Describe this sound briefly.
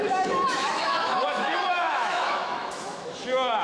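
Several voices calling out and shouting over one another, echoing in a large hall, with scattered sharp thuds of gloved punches and kicks landing.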